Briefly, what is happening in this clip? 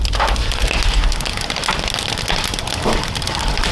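Open wood fire crackling and popping under steel pans of boiling maple sap, a dense run of sharp snaps.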